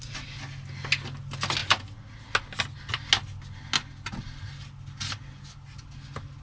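Irregular clicks, taps and rattles of battery cables and wiring being handled by hand around a marine cranking battery, over a steady low hum.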